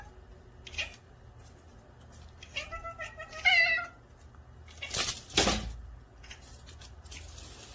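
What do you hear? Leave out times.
Several house cats chattering and chirping at a feather wand toy.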